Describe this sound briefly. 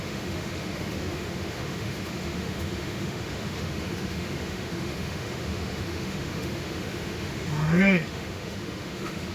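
Steady rush of shallow river water while a gold pan of gravel is worked in it.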